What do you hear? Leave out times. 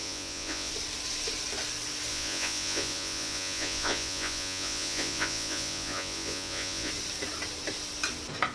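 Sliced onions sizzling steadily in oil in a steel pan while being fried to brown. A metal spoon scrapes and knocks against the pan as they are stirred.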